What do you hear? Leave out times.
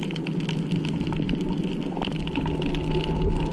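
Underwater ambience over a shallow coral reef.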